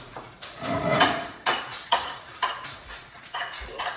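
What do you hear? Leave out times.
A utensil clicking and scraping against a bowl as eggs are stirred, in quick irregular taps.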